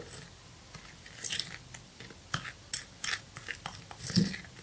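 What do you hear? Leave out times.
A plastic spatula stirring instant coffee into a thick henna paste in a small glass bowl. It gives faint, irregular scrapes and clicks against the glass.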